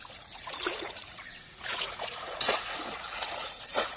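Pond water splashing and sloshing in several separate splashes as people wade through the shallows working bamboo polo fishing traps.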